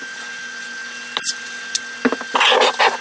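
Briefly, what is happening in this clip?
Workbench handling noise on a model boat hull.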